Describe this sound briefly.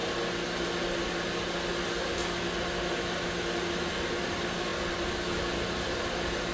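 A few light knocks as the cup is seated on a personal bullet-style blender.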